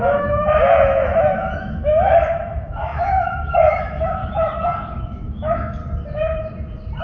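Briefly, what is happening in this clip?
A pack of beagles baying on a rabbit's track, a run of drawn-out bawls from several hounds that overlap and come and go: the dogs are on the scent of a running swamp rabbit.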